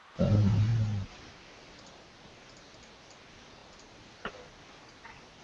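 A short, steady low hum lasting just under a second near the start, then a single faint click almost four and a half seconds in.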